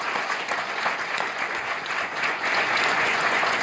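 Audience applauding, many hands clapping at once, swelling a little louder in the second half.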